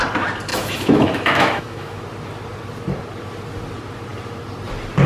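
A few short knocks and thuds of household handling: a cluster in the first two seconds, a faint one around three seconds in, and a sharp one near the end.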